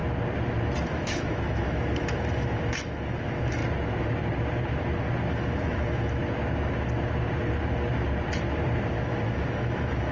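Steady low rumble of a ventilation fan with a faint hum, and a few light clicks as the plastic cartridge parts are handled and pressed together.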